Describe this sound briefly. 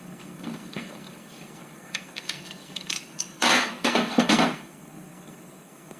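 Metal hand tools clattering in a stainless-steel workbench drawer as a torque wrench is taken out: a few light clicks.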